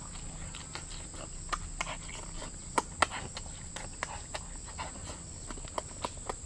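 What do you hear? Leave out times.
A person eating boiled duck eggs close to the microphone: quick wet mouth smacks and clicks of chewing throughout.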